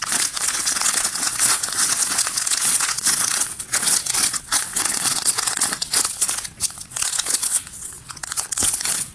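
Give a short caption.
Crinkly plastic snack wrappers being handled and squeezed, crackling in spells broken by a few brief pauses.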